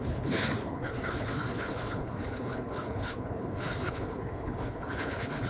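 Felt-tip brush marker drawing on paper: faint, soft scratching of the nib as it traces lines, with one louder stroke about half a second in.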